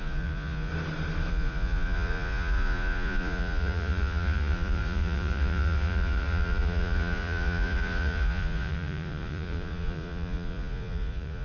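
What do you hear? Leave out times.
Snowmobile engine running under throttle, its pitch rising and falling repeatedly as the sled is ridden, with a steady high whine alongside and wind noise on the microphone.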